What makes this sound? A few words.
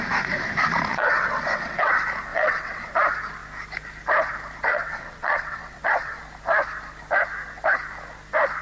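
dog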